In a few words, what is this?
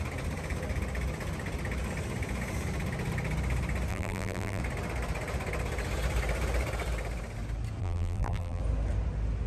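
traffic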